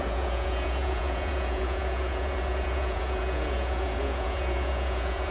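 Heavy diesel earthmoving machinery running steadily: a deep, even engine hum with a faint steady whine above it and no change in pace.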